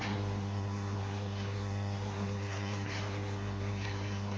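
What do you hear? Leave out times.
Steady electrical mains hum with faint, soft swishes now and then from an eraser wiping a whiteboard.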